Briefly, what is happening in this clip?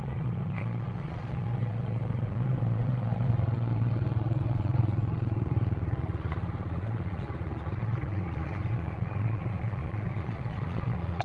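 A motor engine running steadily: a low, even hum that holds throughout.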